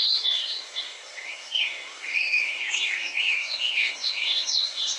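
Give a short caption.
Several woodland songbirds singing phrase after phrase, some phrases fast trills, over a faint steady hiss of a shallow stream and breeze in the trees.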